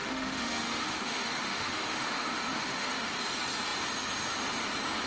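Airbus AS350 Écureuil helicopter running on the ground with its main rotor turning: a steady turbine and rotor noise that cuts off suddenly near the end.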